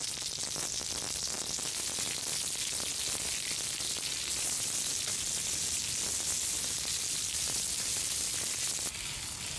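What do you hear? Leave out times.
Steak searing on a hot flat stone over a wood fire, a dense, steady sizzle.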